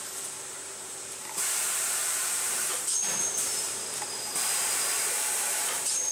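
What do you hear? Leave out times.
Fillflex pneumatic filling machine running while it dispenses into pots on a conveyor: a steady hum and hiss.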